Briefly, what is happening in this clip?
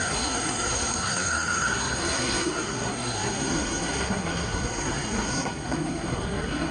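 An R62A subway train on the elevated IRT Flushing Line running along the platform.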